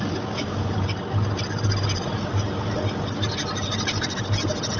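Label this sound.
pencil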